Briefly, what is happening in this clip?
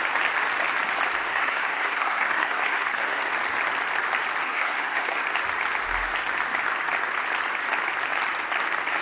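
Concert audience applauding steadily.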